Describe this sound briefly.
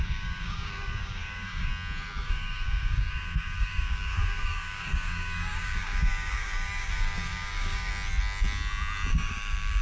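Electric hair clippers buzzing steadily as they cut short hair.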